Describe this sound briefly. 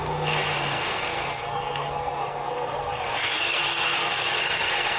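Huina RC excavator's small electric motors whining as the boom and bucket move, with dirt and gravel scraping and spilling.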